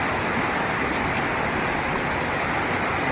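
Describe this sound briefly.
Floodwater rushing fast down a street in heavy rain, a loud steady rush.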